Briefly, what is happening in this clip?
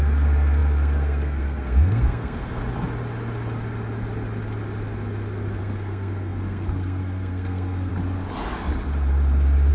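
Unmodified exhaust of a Toyota Supra 2.5GT's straight-six, driven in town and short-shifted at about 1500–1900 rpm: a deep, steady low drone under light throttle.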